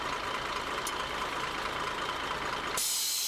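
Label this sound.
compressed air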